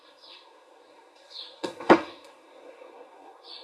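Two sharp knocks close together about two seconds in, the second louder, like a cupboard or door bumping shut. A few short, high, falling bird chirps sound faintly around them.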